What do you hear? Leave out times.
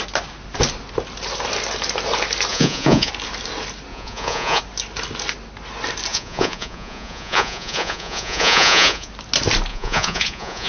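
Gloved hand pressing and rubbing wet clay plaster mixed with fibre onto an adobe wall: irregular swishing and scraping strokes.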